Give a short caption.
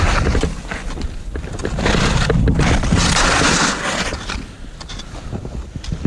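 Skis scraping and carving across firm snow through a run of turns, under a constant rumble of wind on the helmet camera's microphone.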